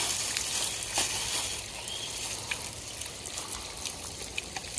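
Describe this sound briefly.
Spring water pouring steadily from metal pipe spouts and splashing onto wet boards and ground, with a few brief knocks along the way.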